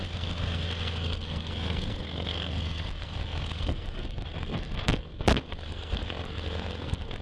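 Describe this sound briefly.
Nine-cylinder Pratt & Whitney radial engine of a 1977 Air Tractor spray plane running steadily at idle on the ground.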